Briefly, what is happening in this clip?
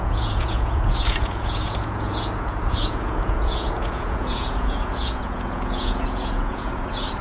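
Garden hose spray nozzle hissing as it waters the transplants.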